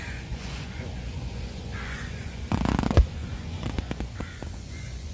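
A few harsh, cawing bird calls, with a short rustle and a sharp click about two and a half seconds in, then a few faint clicks.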